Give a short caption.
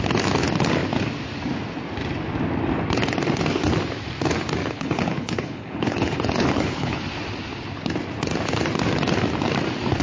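Fireworks display.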